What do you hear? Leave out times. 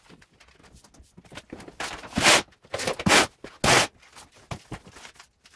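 Vinyl decal sheets having their backing paper peeled off and handled: short rustling, tearing swishes of paper and vinyl.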